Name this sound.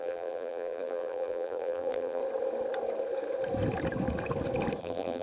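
scuba bubbles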